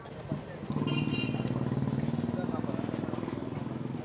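A small vehicle engine, motorcycle-like, running close by with a fast, even beat. It comes in about a second in and eases off slowly, over background voices.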